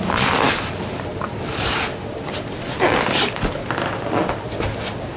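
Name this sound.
cat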